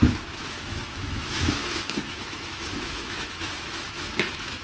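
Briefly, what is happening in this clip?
Rustling and crinkling of a shiny fabric drawstring bag and a cardboard box being handled, in uneven bouts, with a couple of short knocks.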